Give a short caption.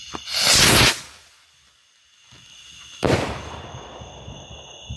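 A small firework rocket in flight.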